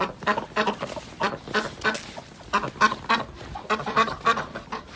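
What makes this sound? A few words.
duck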